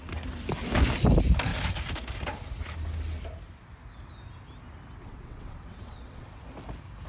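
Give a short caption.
A mountain bike and a running dog passing on a rocky dirt trail: tyres and paws crunching over loose stones in several swells.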